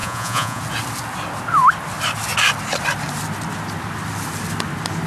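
Black-and-white Pit Bull Terrier giving one short whine a little over one and a half seconds in, dipping then rising in pitch, followed by a sharp noisy burst about a second later, over a steady low hum.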